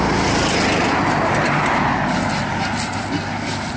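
A vehicle passing at highway speed: a rush of tyre and road noise that swells over the first second or two, then eases away.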